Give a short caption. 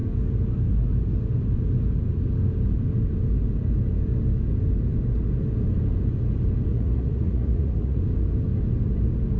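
Boeing 717-200 airliner cabin noise while climbing out after takeoff.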